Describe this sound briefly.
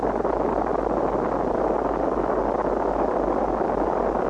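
Steady static hiss with a low hum beneath it, unchanging throughout: noise from a degraded VHS tape recording.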